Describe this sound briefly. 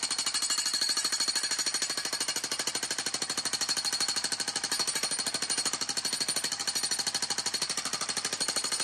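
Electric jackhammer hammering rapidly as its chisel breaks out earth and rock in a trench.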